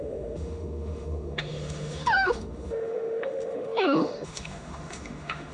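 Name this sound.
dog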